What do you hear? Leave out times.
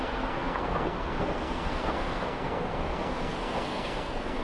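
Volvo ECR235E excavator's diesel engine and hydraulics working steadily as it digs and loads dirt and rocks into a Volvo A30G articulated dump truck, whose engine runs alongside. A few brief knocks come through over the steady machine noise.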